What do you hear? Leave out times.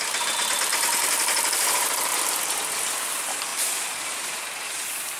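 Road traffic crossing close by: a small goods truck's engine running as it drives slowly past, over a steady hiss of mixed engine and tyre noise from a tractor and motorcycles.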